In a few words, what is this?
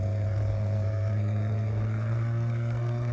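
aircraft engine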